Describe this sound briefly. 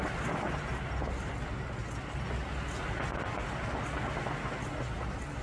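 Distant fireworks going off: a continuous low rumble of echoing booms.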